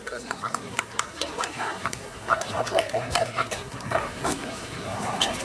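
Ringside background of crowd voices and calls with scattered sharp clicks, and young German Shepherd dogs whining and yipping in short high calls.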